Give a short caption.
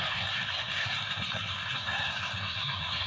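Muddy water sloshing and splashing as a pair of bulls drag a wooden plank leveller (suhaga) through a flooded rice paddy, over steady background noise.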